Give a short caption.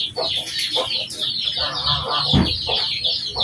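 Birds calling: a dense, continuous run of quick, high, falling chirps.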